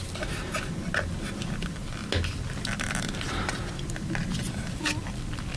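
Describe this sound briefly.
Plastic Naruto figure parts clicking and knocking as they are pushed and twisted together onto the figure's stand: a handful of sharp clicks.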